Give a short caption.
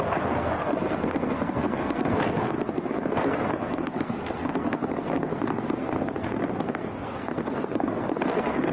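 Aerial fireworks shells bursting in a dense, continuous barrage of overlapping bangs and crackles.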